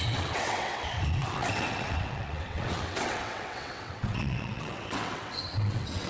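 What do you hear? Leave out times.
A squash rally.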